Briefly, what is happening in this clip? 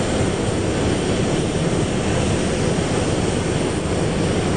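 Steady jet aircraft noise, a continuous low rumble and roar, during a Boeing 737's pushback.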